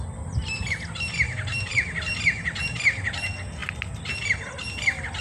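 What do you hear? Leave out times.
Grey francolin calling.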